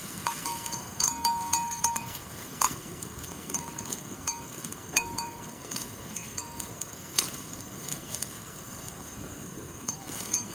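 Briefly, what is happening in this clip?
A livestock bell on a grazing water buffalo's neck clinking irregularly, each clink ringing briefly at the same few pitches.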